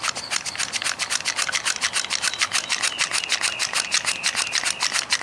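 Mityvac hand vacuum pump being squeezed rapidly, a quick even run of short strokes, as it draws vacuum on a purge valve up to about 27–28 inches of mercury.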